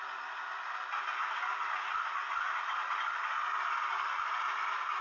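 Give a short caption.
Class 50 diesel engine sound, a recording of the English Electric 16-cylinder engine, played by a DCC sound decoder through a small speaker in an OO gauge model locomotive: a steady diesel idle with a clattery, thin small-speaker tone.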